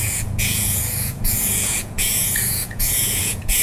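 Aerosol spray-paint can spraying in several passes, its hiss breaking off briefly about once a second.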